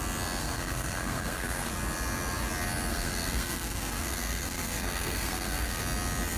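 Electric grooming clippers buzzing steadily as they shave a poodle's throat and the underside of its jaw.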